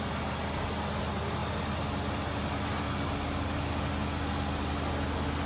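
Heavy diesel engine running at a steady low drone, with an even hum that does not change.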